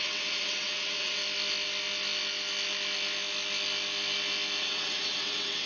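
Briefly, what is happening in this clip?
EagleTec mini CNC wood lathe spinning a wooden blank while its cutter head cuts along it in a single pass, a steady high-pitched whine mixed with the hiss of wood being cut away and chips flying.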